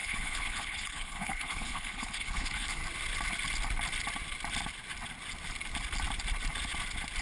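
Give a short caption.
Mountain bike rolling fast down a rough dirt trail: steady tyre noise on dirt with constant small rattles and knocks from the bike, and wind buffeting the microphone.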